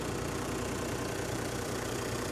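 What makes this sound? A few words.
bus engine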